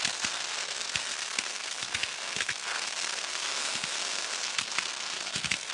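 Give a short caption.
Fireworks.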